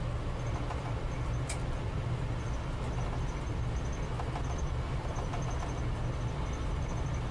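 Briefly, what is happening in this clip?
Amtrak Keystone Service passenger train running along the track, heard from inside the car.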